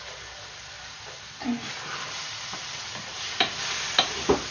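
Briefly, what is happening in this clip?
Diced pork and onion sizzling in butter in a stainless steel Saladmaster electric skillet while being stirred with a wooden spoon.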